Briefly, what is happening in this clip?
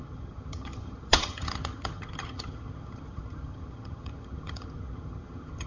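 Typing on a computer keyboard: irregular key clicks.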